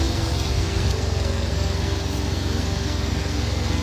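A car engine idling steadily, a low even hum with a fine rapid pulse.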